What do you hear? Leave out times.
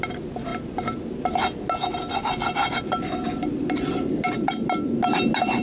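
A utensil scraping and tapping inside a metal skillet, scooping cooked scrambled eggs out.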